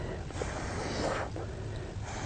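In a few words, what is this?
blowing air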